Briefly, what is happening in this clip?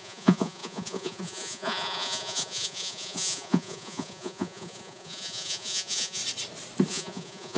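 A foam ink blending tool rubbed and dabbed over a cardstock tag: faint scratchy swishing strokes in several spells, with a few light knocks scattered through.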